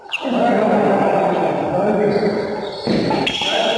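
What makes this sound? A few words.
badminton racket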